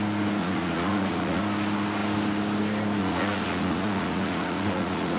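Motorboat engine running at a steady speed under way, with wind and water noise rushing past.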